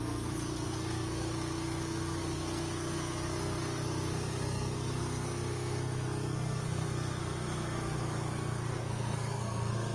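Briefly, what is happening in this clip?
Engine of a vehicle under way at a steady speed, heard from on board with heavy wind rush.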